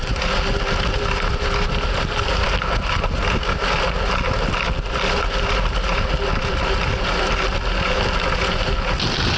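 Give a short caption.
Wind buffeting the camera microphone on a rough dirt-track descent, with knocks and rattles.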